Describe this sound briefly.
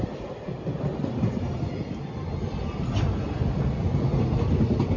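Container flatcars of a freight train rolling past close by: a steady rumble of wheels on the rails with clickety-clack over the rail joints.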